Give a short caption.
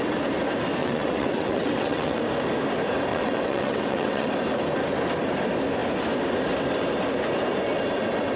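Empty ballast hopper cars of a freight train rolling past close by: a steady, loud rumble and clatter of steel wheels on rail, with a faint high whine above it.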